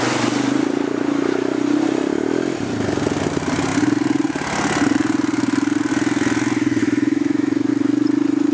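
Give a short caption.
ATV engine running steadily as the quad is ridden over a gravel river bar, its note wavering and dipping several times as the throttle eases and picks up.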